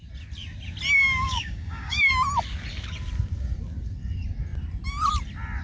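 Kittens meowing: two loud, high meows about a second and a half and two seconds in, then two fainter ones near the end, over a steady low rumble.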